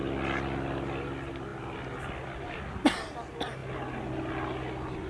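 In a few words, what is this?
propeller aircraft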